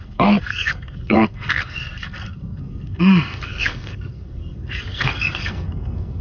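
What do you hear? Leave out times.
A man's short wordless vocal sounds, four of them with falling pitch, over a steady low rumble of wind on the microphone.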